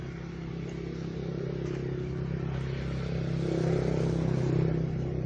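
An engine running steadily with a low, even hum, growing louder toward a peak about four to five seconds in and easing off near the end.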